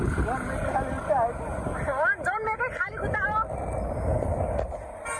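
Road and wind noise from riding on a motorbike through traffic, with a short vehicle horn honk about five seconds in.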